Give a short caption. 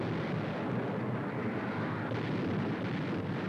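Aerial bombing on an old newsreel soundtrack: a dense, steady rumbling roar of high-explosive bombs bursting, with no single blast standing out.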